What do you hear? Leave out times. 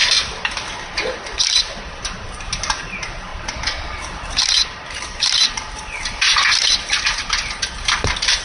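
Irregular knocks, clatter and scrapes as a large station-name sign board is handled and fixed to a wall by workers on stepladders.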